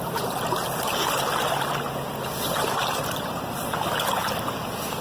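Steady rush of a flowing tailwater river.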